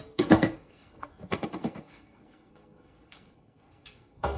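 Stainless steel cooking pot and its glass lid clattering as they are handled: a few sharp clinks and knocks, then a louder knock near the end as the pot is set down on the gas hob.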